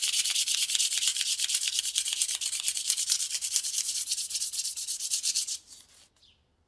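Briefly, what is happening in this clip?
Brass cartridge-case lighter body being sanded by hand.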